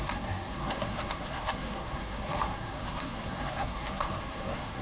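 Keystrokes on a computer keyboard as a number is typed in: a string of short, irregularly spaced clicks over a steady background hum.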